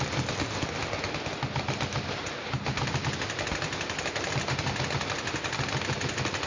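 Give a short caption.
Many machine guns on a firing line shooting full-auto at once: a continuous, overlapping din of automatic fire with no pauses.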